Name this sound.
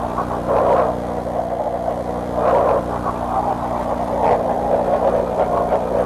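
crowd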